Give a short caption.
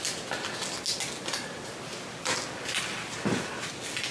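Dried chile peppers being torn open and stemmed by hand to get the seeds out.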